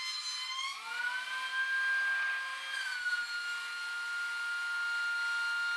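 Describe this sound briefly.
DeWalt DW735 benchtop thickness planer running with a high-pitched motor whine.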